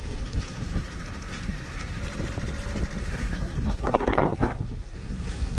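A sailboat's auxiliary diesel engine running steadily under way, with wind buffeting the microphone. There is a brief louder rush about four seconds in.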